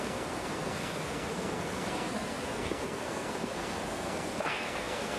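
Steady rushing of fast-flowing water in a gorge, with a short click about four and a half seconds in.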